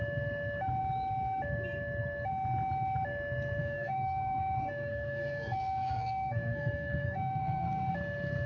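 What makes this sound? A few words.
level crossing alarm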